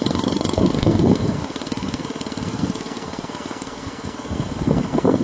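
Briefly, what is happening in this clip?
Dusk insect chorus.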